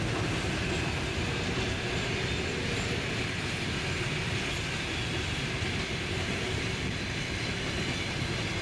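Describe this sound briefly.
Passenger coaches of a long train rolling past at speed: a steady rumble and rattle of steel wheels on the rails that keeps on without a break.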